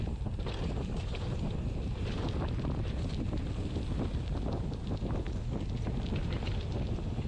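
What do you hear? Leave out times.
Wind buffeting the microphone of a camera riding along on a mountain bike going down a trail, a steady loud rumble with many small clicks and rattles from the bike over rough ground.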